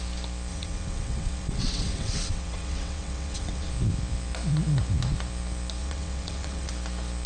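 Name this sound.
chalk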